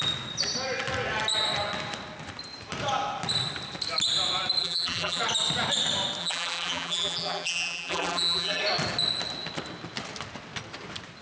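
Basketball game on a hardwood gym floor: the ball bouncing, many short high sneaker squeaks, and players' voices calling out.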